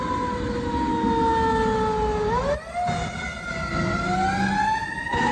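Fire engine siren wailing, its pitch falling slowly for about three seconds, then rising again after a brief break.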